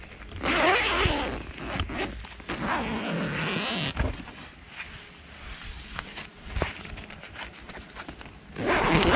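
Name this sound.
zipper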